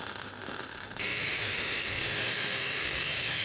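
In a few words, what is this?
metalworking tools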